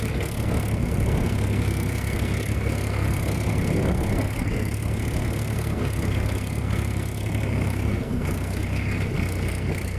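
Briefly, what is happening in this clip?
Farm tractor's diesel engine running steadily under a driver's hands while it is driven across a field, heard close up from the seat, its pitch and level shifting a little a few times.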